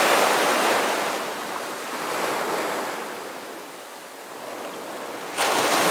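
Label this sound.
waves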